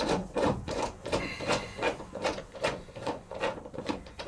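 Hand riv nut tool working a riv nut set into the van's sheet-steel panel: a run of sharp metallic clicks, about three to four a second.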